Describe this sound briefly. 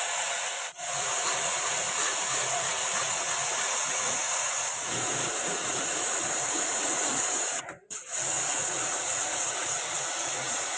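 Pressure washer jet spraying water onto a split air conditioner's indoor coil and fins: a steady hissing spray over a low motor hum.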